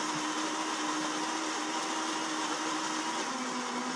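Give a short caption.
Saeco Intelia HD8752 bean-to-cup espresso machine running a brew cycle.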